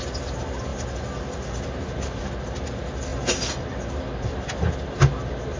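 Steady low hum with three short, sharp taps in the second half, the last the loudest, as olive oil is added to a nonstick frying pan.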